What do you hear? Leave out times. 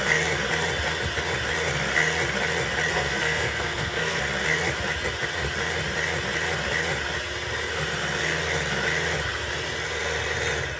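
Electric hand mixer running steadily, its beaters whisking cake batter in a glass bowl.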